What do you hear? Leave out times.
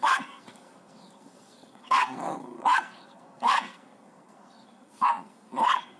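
Jack Russell terrier barking.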